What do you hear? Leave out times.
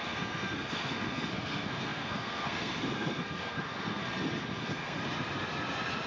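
F-8 Crusader's turbojet running on the carrier catapult with a steady whine over a rumble.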